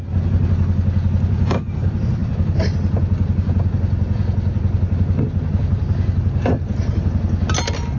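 An engine idling steadily, a low rumble pulsing fast and even. A few sharp clicks and knocks sound over it, a small cluster near the end.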